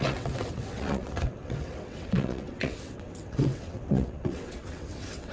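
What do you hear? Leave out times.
Large cardboard gift box being set down and handled, giving several knocks and thuds.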